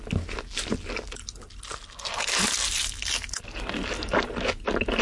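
Close-miked eating sounds: bites and chewing of a cheeseburger and a breaded fried cheese stick, a run of sharp crunches and crackles, loudest a little past halfway.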